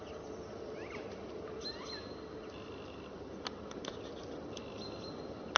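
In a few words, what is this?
birds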